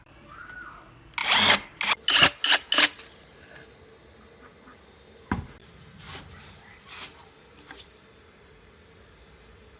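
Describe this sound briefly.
Cordless impact driver hammering on the screws of a pond aerator's plastic float housing, in about six short bursts of rapid impacts with pauses between them.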